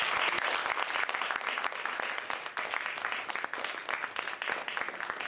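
Audience applauding: many hands clapping, loudest at the start and easing off slowly.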